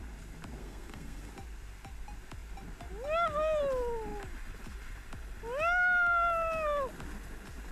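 A person's high, drawn-out whoops: two long calls, each rising and then falling in pitch, the second one the louder. Faint clicks run underneath.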